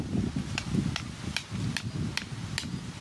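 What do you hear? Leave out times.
A thin wooden stake being driven into the ground with blows from a small axe.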